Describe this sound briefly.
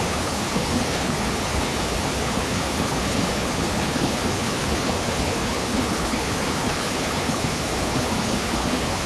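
Shallow stream running over rocks in small cascades: a steady, even rush of water.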